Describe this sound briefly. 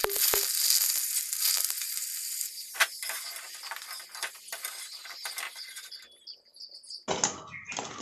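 Pani puri puris frying in hot oil.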